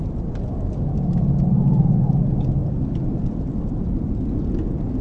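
Low, steady rumbling background ambience with faint scattered crackles. A deeper hum swells up about half a second in and fades back after a couple of seconds.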